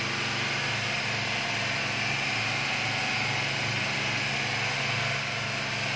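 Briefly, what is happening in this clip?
Motorboat engine running steadily at speed, with the rush of wind and water over the hull.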